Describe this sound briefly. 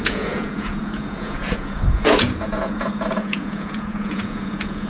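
Long-handled socket wrench working the bolts on a Ford PX Ranger rear diff centre held in a vise: scattered metal clicks and clanks.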